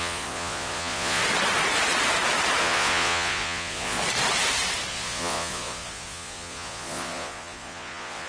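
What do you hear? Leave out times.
Surf washing up on a sandy beach: the rush of water swells and fades as several waves come in and draw back.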